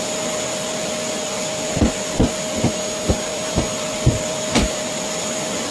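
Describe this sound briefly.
Canister vacuum cleaner running with a steady whine, with several sharp knocks as its hose and wand are handled.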